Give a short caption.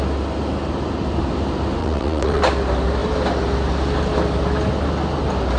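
Heavy diesel earthmoving machinery, a bulldozer and an excavator, running steadily under load with a deep rumble and a wavering whine. A few sharp knocks cut through it.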